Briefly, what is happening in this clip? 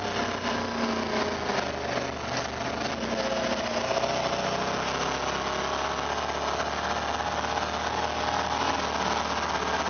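Honda Pioneer 1000 side-by-side on snow tracks, its parallel-twin engine running steadily under way.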